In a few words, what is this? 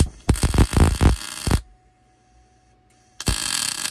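welder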